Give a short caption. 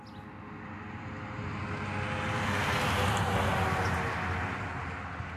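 A work truck carrying a green dumpster box drives past on the road.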